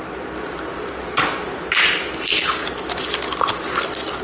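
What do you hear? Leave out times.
Slime being squeezed and stretched by hand in a plastic tub, giving irregular sharp wet clicks and pops, in clusters with quiet gaps between.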